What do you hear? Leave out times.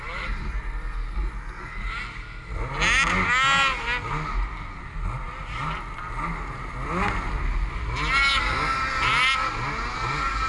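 Snowmobile engines revving in repeated bursts while riding through deep powder snow, the pitch climbing and dropping with the throttle and settling back to a lower drone between bursts.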